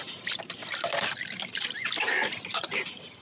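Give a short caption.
Bath water dripping and splashing in a plastic basin around a wet puppy.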